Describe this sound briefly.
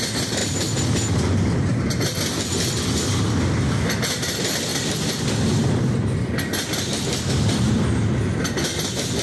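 Double-stack intermodal freight cars rolling past on steel wheels.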